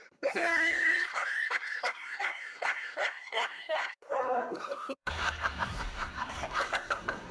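A person laughing hard in quick, repeated bursts. About five seconds in there is a short break, then more laughter over a low background noise.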